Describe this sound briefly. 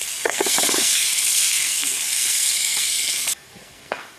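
Fish and prawn curry sizzling in an aluminium pot over a wood fire as it is stirred with a wooden spatula.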